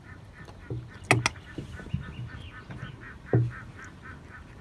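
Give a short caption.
A bird calling faintly in the background in rapid runs of short, evenly repeated notes, starting and stopping several times. A few sharp knocks stand out.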